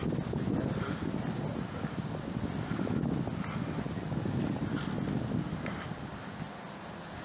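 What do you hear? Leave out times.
Wind buffeting a microphone outdoors.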